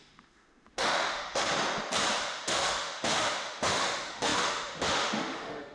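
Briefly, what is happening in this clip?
Hammering.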